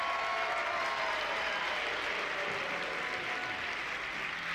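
Crowd in a gymnasium applauding the team just announced. The applause swells at the start, holds steady and eases slightly near the end.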